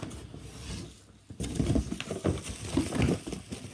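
Cardboard box being handled and opened, with irregular knocks, scrapes and the rustle of bubble wrap packing, after a brief lull about a second in.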